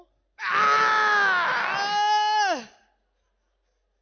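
A man's loud, strained wordless groaning yell, held for about two seconds and dropping in pitch as it dies away. It is a mock strain of effort, acting out trying hard not to get angry.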